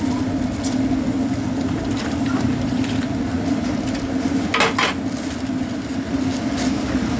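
A metal ladle clinking against a large aluminium stock pot while bakso and broth are ladled out, with two sharper clinks close together about four and a half seconds in and a few lighter ones, over a steady low hum.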